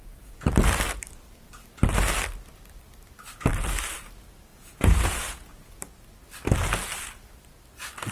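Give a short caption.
Water spritzed in short bursts onto a wet, beaded surface.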